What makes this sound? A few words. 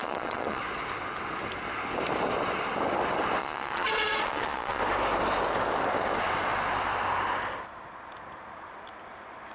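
truck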